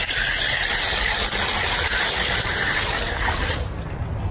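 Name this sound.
fish splashing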